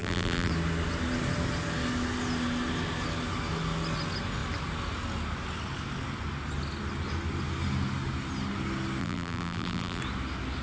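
Steady low engine hum with a droning pitch.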